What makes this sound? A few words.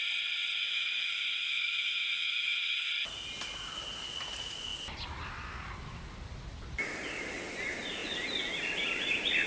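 birds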